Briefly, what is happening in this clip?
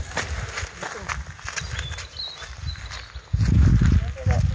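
A horse's hooves and a person's boots crunching on gravel as they walk.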